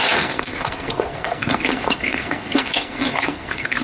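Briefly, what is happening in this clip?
A person chewing a mouthful of soft, fluffy pan-pizza crust: irregular small clicks and wet smacks.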